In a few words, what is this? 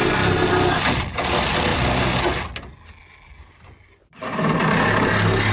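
drill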